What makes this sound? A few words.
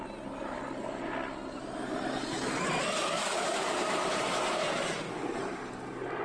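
RC truck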